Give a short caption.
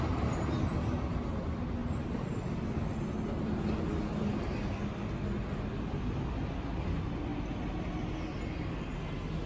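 City trams and a bus passing in street traffic: the low rumble of tram wheels on rails and vehicle engines.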